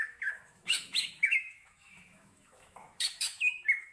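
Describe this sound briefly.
Green leafbird (cucak ijo) singing.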